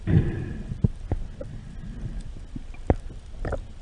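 Muffled underwater noise through a camera housing: a low rumble with several sharp knocks and bumps from handling a speared amberjack close to the camera.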